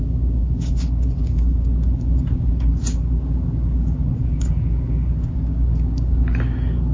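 Light clicks and taps of thick cardboard game discs being handled, set down on a paper rulebook and picked up again, a few scattered clicks over a steady low hum.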